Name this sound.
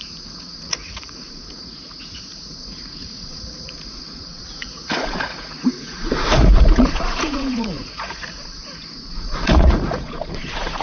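kayak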